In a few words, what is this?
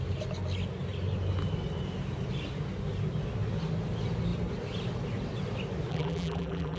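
bird ambience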